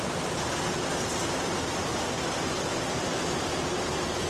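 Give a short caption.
MR-73 rubber-tyred metro car running through the tunnel: a loud, steady rushing noise with a faint high-pitched, jet-engine-like whine.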